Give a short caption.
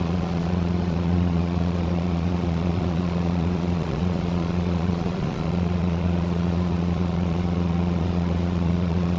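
Cessna 150's Continental O-200 four-cylinder engine and propeller running steadily in flight, heard from inside the cabin as an even drone.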